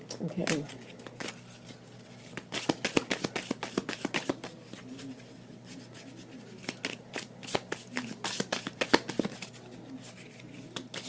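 A deck of oracle cards being shuffled by hand in three bursts of rapid crisp card flicks, with short pauses between them.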